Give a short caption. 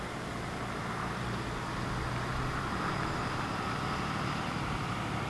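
A truck driving along a road, its engine a steady low drone.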